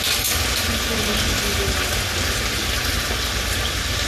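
Diced carrots and onion sizzling in bacon fat in a pot on the stove, a steady hiss with a few light clicks about half a second in.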